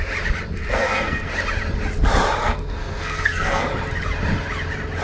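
Fishing reel drag squealing in short spurts, about five times, as a hooked barramundi pulls line off the reel.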